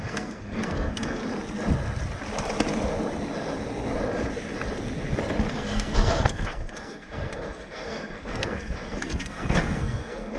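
Full-suspension 29-inch mountain bike rolling along a dirt trail: tyres crunching over dirt and roots, with frequent short knocks and rattles from the bike over bumps, and wind buffeting the microphone.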